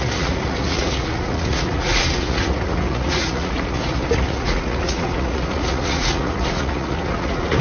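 Soft, brief rustles of fresh spinach leaves being handled and dropped into a pan, several times, over a steady low hum.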